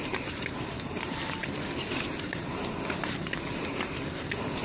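Rubber flip-flops slapping on concrete steps as people climb a stairway, about two footfalls a second with one louder slap near the middle, over a faint steady hiss.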